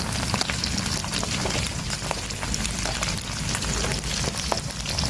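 Small gourami fish deep-frying in hot oil in a wok, a steady crackling sizzle with many small pops.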